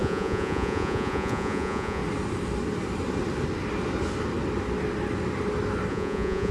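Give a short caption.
Turboprop engines of an Embraer EMB-110 Bandeirante taxiing, with a steady whine.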